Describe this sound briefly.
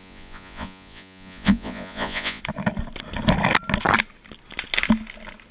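A felled tree going over.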